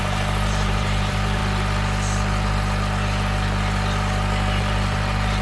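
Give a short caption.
Steady low hum of running aquarium equipment such as an air pump, with an even hiss above it.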